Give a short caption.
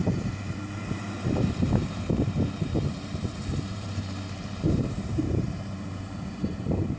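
Hemp mowing machine running steadily as it moves off across the field: a constant engine drone with a machinery whine above it. Irregular gusts of wind buffet the microphone throughout.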